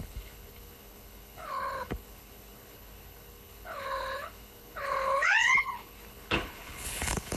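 Kitten meowing three times: two short meows, then a longer one that rises in pitch at its end. Scattered short knocks and taps come before and after.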